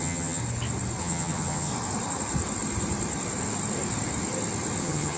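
Steady high-pitched chorus of night insects. Under it, a low hum fades out about a second in.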